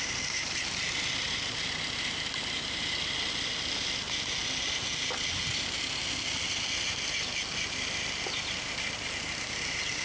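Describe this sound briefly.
Battery-powered toy Thomas engine running around a plastic track, its small motor whirring steadily, with a few light clicks and outdoor background noise.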